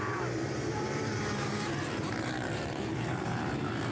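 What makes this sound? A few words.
pit bike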